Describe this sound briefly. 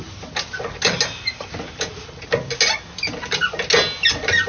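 Ford Fiesta XR2i being let down off a trolley jack: irregular clicks and scrapes from the jack and its handle.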